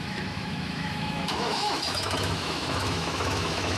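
Swaraj 735 FE tractor's three-cylinder diesel engine being started. It catches about a second in and settles into a steady idle.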